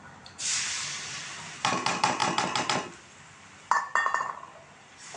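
Ground masala tipped from a steel bowl into hot oil in a kadhai. A sudden sizzle starts about half a second in and fades over a second. A quick run of metallic clinks and scrapes follows as the bowl is emptied against the pan, then a single ringing clink as the steel bowl is set down.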